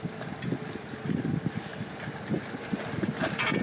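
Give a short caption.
Wind buffeting the microphone in irregular gusts and thumps while riding along a paved bike path, over a steady low hum from moving along.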